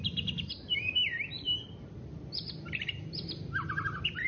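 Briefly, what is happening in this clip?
A white-rumped shama singing: a string of varied whistled phrases and chirps.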